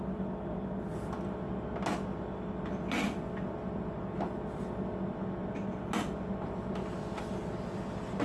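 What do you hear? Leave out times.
Sharp plastic clicks and knocks, about nine spread over the stretch, from an Epson L4160 ink-tank printer's parts being handled: its rear paper support raised and its scanner lid reached for. A steady low hum runs underneath.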